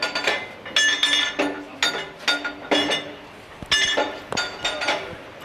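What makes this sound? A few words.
diesel engine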